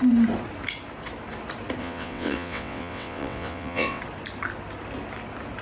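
Close-miked eating sounds: chewing and wet mouth noises, and a metal spoon clinking and scraping against a ceramic bowl as bakso soup is scooped up, heard as scattered sharp clicks, the loudest about halfway through.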